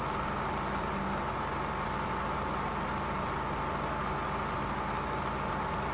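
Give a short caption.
Engine and pump of a high-pressure drain-jetting machine running at a steady drone with a constant whine, driving water through the hose to clear tree roots from a storm-drain pipe.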